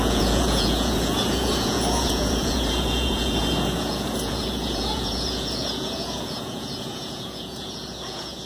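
Outdoor background noise with a steady low rumble and birds chirping faintly, the whole fading out gradually over the second half.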